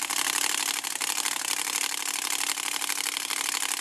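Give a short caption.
Mega truck engines idling loud and steady at the starting line, one of them supercharged.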